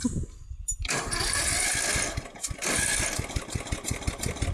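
Riding lawn mower engine running with an even, rapid firing beat; it surges louder twice, about a second in and again around three seconds in, then settles back.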